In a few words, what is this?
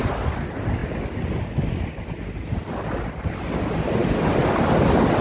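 ocean waves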